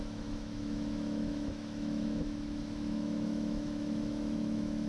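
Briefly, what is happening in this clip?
Outboard motor running steadily at cruising speed, pushing the boat across open water.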